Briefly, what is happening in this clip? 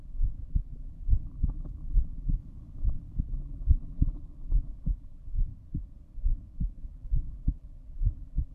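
Human heartbeat: a steady, regular run of low thumps.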